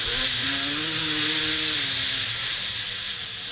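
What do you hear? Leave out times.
Dirt bike engine revving up and down again and again as the bike is ridden, shifting and backing off the throttle.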